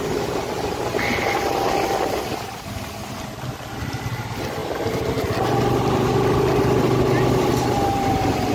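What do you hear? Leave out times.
Engine of a motorbike being ridden, heard from the pillion seat.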